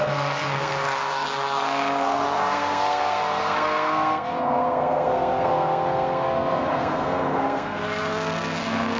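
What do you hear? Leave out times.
Several historic racing cars accelerating hard away up the straight, their engines running at high revs over one another. Pitch climbs as they accelerate and drops back at gear changes.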